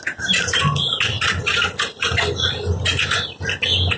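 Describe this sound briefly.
A flock of grackles calling, a dense, irregular stream of short clicks and chuck notes.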